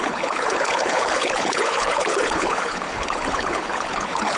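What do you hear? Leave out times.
River water rushing and babbling over rocks: a steady wash of moving water with fine splashing flicker throughout.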